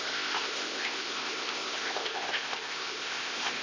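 Steady air-conditioning hiss filling a large shop, with faint held tones underneath and a few light clicks.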